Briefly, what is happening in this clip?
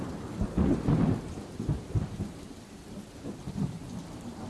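Steady rain.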